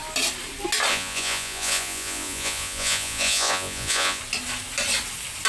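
Sliced footlong hotdog frying and sizzling in a steel wok, with a spatula scraping and stirring it in repeated irregular strokes over the steady hiss.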